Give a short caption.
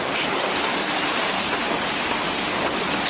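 Water rushing steadily along a log flume ride's trough, heard from a log floating in it: an even, continuous rush with no breaks.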